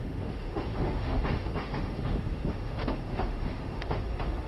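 Narrow-gauge train running slowly over pointwork and rail joints: a steady low rumble from the wheels with irregular sharp clicks and clacks, several a second, the sharpest about two and a half to four seconds in.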